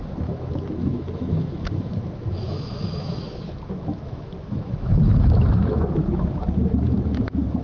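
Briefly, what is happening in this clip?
Scuba diver breathing through a regulator, heard underwater.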